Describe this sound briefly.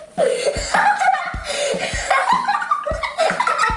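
Two young girls laughing and giggling together in short bursts, with several low thuds among the laughs.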